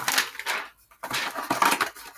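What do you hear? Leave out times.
Clear plastic wrapper around a stack of trading cards crinkling as it is worked open by hand: a string of irregular crackles with two short pauses.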